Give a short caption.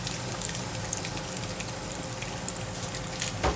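Pork cutlet deep-frying in hot oil: a steady sizzle with scattered pops and clicks.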